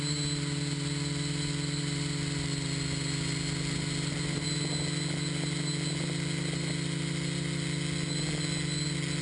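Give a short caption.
Motor of a radio-controlled FPV model running, heard through its onboard camera.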